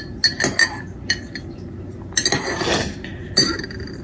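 Metal spoon clinking against the inside of a ceramic mug while stirring a drink: a run of quick, light clinks, a short swishing stir, then one louder clink near the end as the spoon is left resting in the mug.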